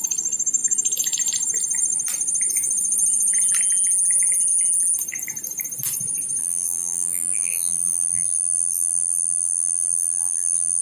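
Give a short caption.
Insects trilling, high-pitched and steady: one keeps up a fast pulsing trill while a higher continuous buzz stops and starts several times. A few faint clicks sound over them.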